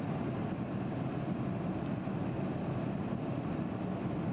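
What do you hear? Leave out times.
Steady roar of airliner cabin noise.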